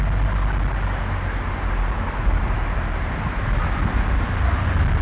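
Steady outdoor background rumble and hiss picked up by a garden trail camera's microphone, with no distinct event.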